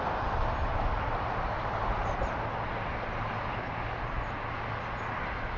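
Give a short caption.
Steady outdoor background rumble of distant traffic.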